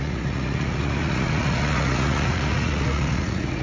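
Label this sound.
ATV engine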